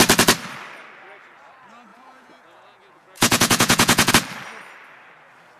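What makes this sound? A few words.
machine gun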